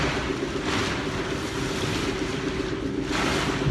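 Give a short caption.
Heavy black plastic silo cover sheeting crinkling and rustling as it is gathered and dragged across the floor, in irregular surges, inside the concrete silo. A steady machine hum runs underneath.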